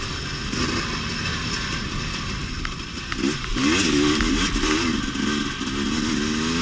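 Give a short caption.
2017 KTM 250 XC-W two-stroke engine revving up and down under racing throttle off-road.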